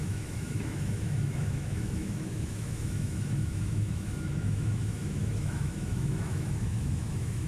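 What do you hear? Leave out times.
Steady drone of factory machinery and ventilation fans: a low hum with a hiss above it.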